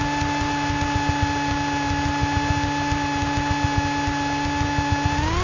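Piper Warrior PA28's engine heard through the cockpit headset intercom: a steady low rumble with a steady whining tone. Near the end the tone rises in pitch as the engine speeds up.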